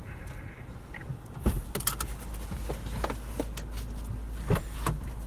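A few sharp clicks, knocks and rustles from someone getting out of a car through its open door, over a steady low rumble from the idling engine.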